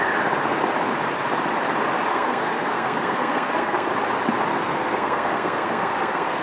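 Steady rushing background noise with a thin high whine above it, unchanging throughout.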